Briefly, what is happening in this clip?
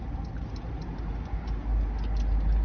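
Eating sounds.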